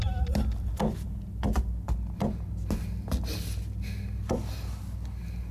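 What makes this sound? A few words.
knock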